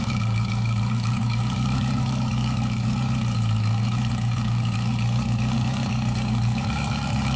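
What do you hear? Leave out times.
Zenvo supercar's V8 idling steadily.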